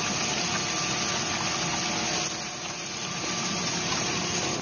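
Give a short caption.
Fishing-boat deck machinery running with a steady hum over an even rushing noise.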